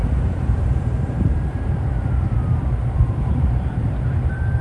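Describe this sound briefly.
An emergency vehicle siren wails in four slow rise-and-fall sweeps, each louder than the last, over a steady low engine rumble. A heavier engine rumble swells under the last two sweeps, and the siren and that rumble cut off suddenly.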